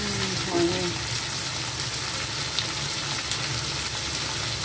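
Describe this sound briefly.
Chicken frying in hot oil in a pan, a steady sizzle, with a few sharp clicks of a utensil against the pan as it is stirred.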